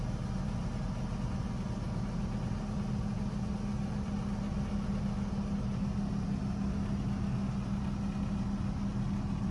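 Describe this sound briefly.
John Deere 6600 combine running steadily with its unloading auger engaged, emptying soybeans from the grain tank, heard inside the cab.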